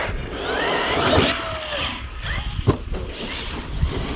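Brushless electric RC truck's motor whining, rising and falling in pitch as it accelerates and lets off, with a sharp knock about three seconds in.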